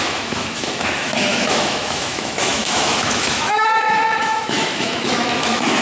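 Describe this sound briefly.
Badminton rally in a reverberant hall.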